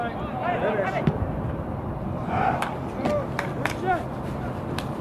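Players' voices shouting and calling across a soccer field, with several short sharp knocks scattered among them.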